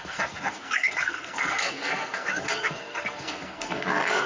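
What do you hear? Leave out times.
Staffordshire bull terrier puppies whimpering.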